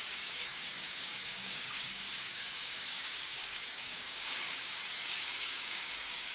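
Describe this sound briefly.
Steady hiss of a pressurised water jet from a hand-held hose spray nozzle, playing across a gum oil print to wash the excess oil paint off its first layer.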